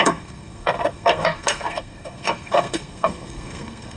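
Wrench clicking on a brake line flare nut as it is threaded in and tightened: about ten sharp, unevenly spaced metal clicks, stopping about a second before the end.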